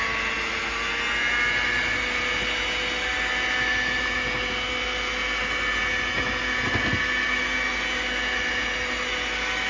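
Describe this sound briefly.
Electric hand mixer running, its beaters churning brownie batter in a bowl. It starts abruptly.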